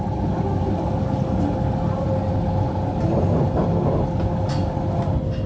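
Beko WMB81241LW front-loading washing machine filling with water at the start of its wash cycle: a steady hum with running water, and a few light clicks about four and a half seconds in.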